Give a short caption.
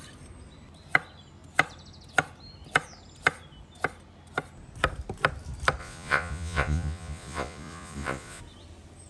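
A large kitchen knife chopping red bell peppers on a wooden cutting board. The blade knocks sharply on the wood: a few spaced strokes first.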